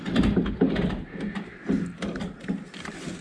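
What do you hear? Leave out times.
Irregular knocks, scrapes and clunks of a hydroboost brake unit being worked into the car's firewall opening, metal rubbing and bumping against the body.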